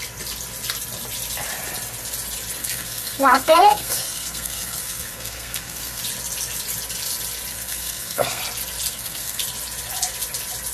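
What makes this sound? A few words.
faucet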